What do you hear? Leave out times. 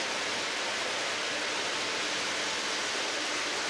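Steady rushing rumble of an O-gauge model freight train of double-stack cars rolling over tubular three-rail track, its many metal wheels running on the rails.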